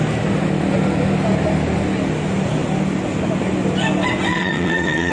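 A rooster crows once about three and a half seconds in, the call lasting about a second and a half, over a steady low engine hum.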